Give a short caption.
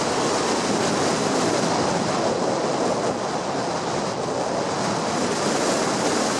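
Wind and road noise from a moving car, heard through an open window.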